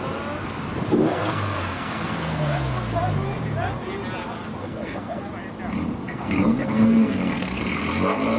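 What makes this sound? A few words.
car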